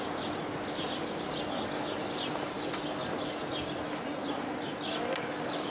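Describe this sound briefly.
Small birds chirping over outdoor ambience, many short calls in an irregular stream. A steady low hum runs under them.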